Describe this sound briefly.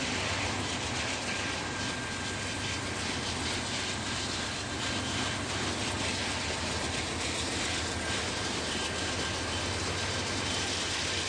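BNSF freight train passing close by: diesel locomotives and loaded flatcars, with steel wheels rolling on the rails.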